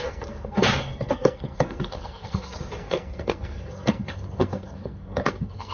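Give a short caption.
Cane Corso tugging and hanging on a rope-hung rubber tyre.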